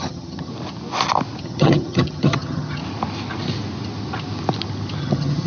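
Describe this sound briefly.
A phone being handled inside a stopped car, with scattered knocks and clicks as it is turned toward the driver's window.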